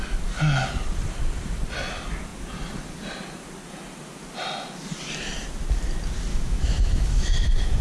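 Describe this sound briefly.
A climber breathing hard with effort.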